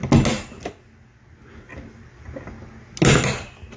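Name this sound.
cooler push pin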